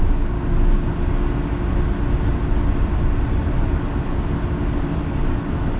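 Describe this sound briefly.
Route bus heard from inside near the front.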